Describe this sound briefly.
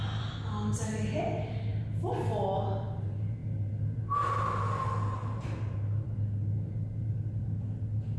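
A woman breathing audibly with effort during a slow abdominal roll-down and roll-up. There are several forceful breaths.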